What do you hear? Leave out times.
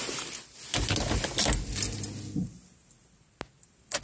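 Keys jangling in short clicking, rattling bursts.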